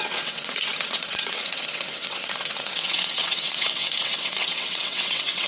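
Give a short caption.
Dried snake meat frying in hot oil in a pan.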